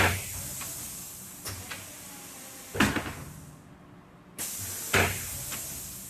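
Seal jaws of a Damark B44 sleeve wrapper clacking as they are cycled by the manual seal button: three sharp clacks, one right at the start, one about three seconds in and one about five seconds in, over a steady hiss.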